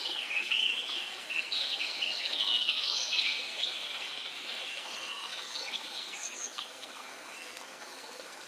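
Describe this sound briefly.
Songbirds chirping and trilling in quick bunches over the steady rush of a flowing stream, a nature ambience track.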